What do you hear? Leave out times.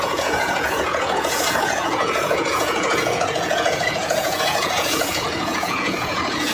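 Combine harvester running as it cuts and threshes standing rice: a steady engine and rattling machinery, with a higher whine that drifts up and down in pitch.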